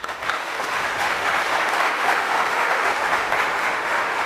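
A large audience applauding: many hands clapping at once, swelling over the first second and then holding steady.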